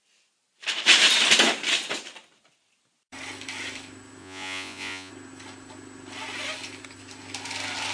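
Paper bag crinkling for about a second and a half as a cat pushes into it. After a short gap, a steady whirring hum with hiss, from a small battery-powered toy car running.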